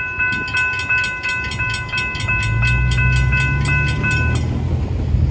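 Railroad crossing bell ringing at about three strokes a second while the gate arms rise after the train has cleared, stopping a little over three and a half seconds in. A low steady rumble comes in underneath from about halfway.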